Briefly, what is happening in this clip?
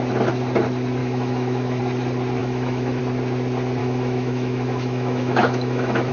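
Samsung front-loading washing machine mid-wash.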